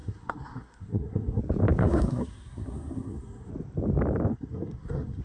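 Wind buffeting the phone's microphone in uneven low rushes, strongest about two seconds in and again about four seconds in.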